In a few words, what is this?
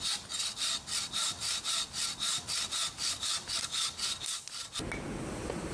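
bucksaw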